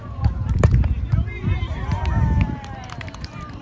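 Players' voices calling out during a grass volleyball rally, with a sharp slap of a hand on the ball a little under a second in and dull low thuds that fade out near three seconds.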